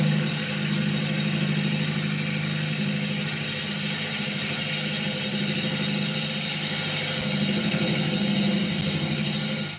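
Wood lathe running with a gouge cutting the face of a spinning wooden disc: a steady motor hum under a continuous rushing cutting noise, which stops abruptly at the very end.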